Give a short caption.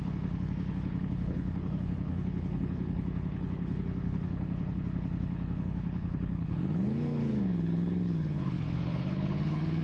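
Yamaha MT-10 SP's crossplane inline-four engine running steadily at low speed.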